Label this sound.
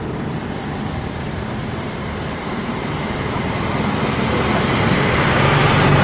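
road traffic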